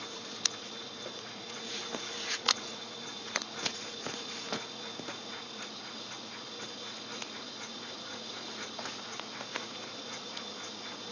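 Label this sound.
kitten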